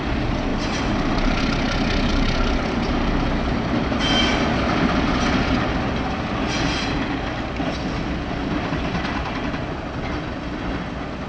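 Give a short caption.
CN MLW diesel switcher and its booster slug rolling past with a covered hopper. The diesel engine drones under load, swelling as the units come close and easing off as they move away. A few short, high squeals come later.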